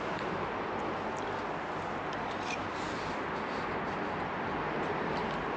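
Steady background noise with a few faint, short clicks.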